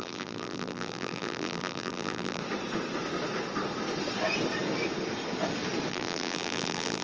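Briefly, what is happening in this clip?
Steam tram locomotive running along street track: steady chuffing and steam hiss with a regular beat and rail clatter, growing louder as it approaches.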